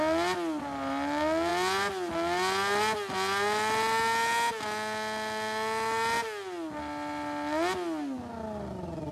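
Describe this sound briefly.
Kawasaki ZX25R's 250 cc inline-four revved in place through a Prospeed Shark Predator carbon exhaust with the dB killer removed, bassy and loud.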